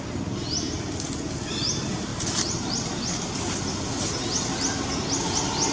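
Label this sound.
bird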